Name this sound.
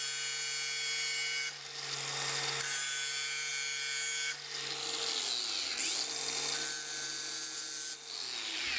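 angle grinder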